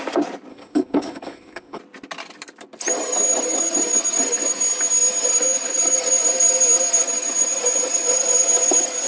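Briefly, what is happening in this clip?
A few clicks and knocks.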